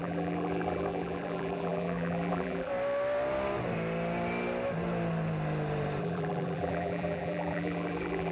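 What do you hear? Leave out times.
Chevrolet V8 of a 1990 Beretta Trans-Am race car at racing speed, heard from inside the cockpit. The engine note climbs under throttle and drops sharply at each gear change or braking point, over and over through a lap.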